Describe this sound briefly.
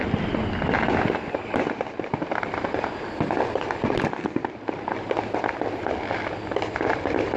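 Fireworks going off: many sharp pops and cracks in quick, irregular succession, overlapping one another.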